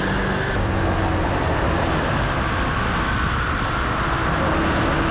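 Motorbike running at riding speed, with wind and road noise over the microphone: a steady, even rumble with no sudden events.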